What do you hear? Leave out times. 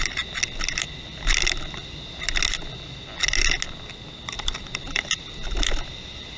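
Clicks and scratchy rattles of an underwater camera rig on a fishing line knocking and rubbing as it moves over the sea floor. Dense rattling comes first.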